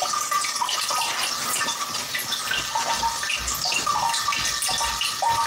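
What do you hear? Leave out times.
Water trickling and dripping steadily from bowl to bowl of a small tiered ceramic tabletop fountain: a continuous patter of small drips.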